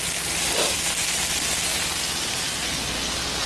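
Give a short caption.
Chicken breasts frying in a nonstick skillet, a steady sizzle.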